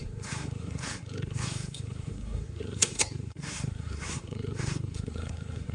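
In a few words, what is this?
cat brushing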